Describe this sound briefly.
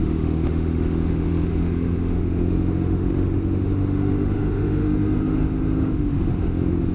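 Yamaha R15 v2's single-cylinder engine running under way, its pitch rising and falling with the throttle and dropping off briefly several times.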